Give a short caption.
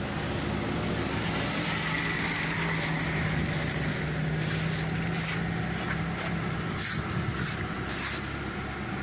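A hand brush sweeping snow off a car's body and windows.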